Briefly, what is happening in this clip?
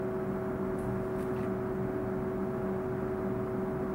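Steady electrical hum and hiss of room tone.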